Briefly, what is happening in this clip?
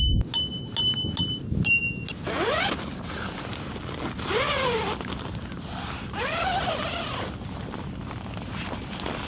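Metal tent-stake hammer driving a metal tent stake into the ground.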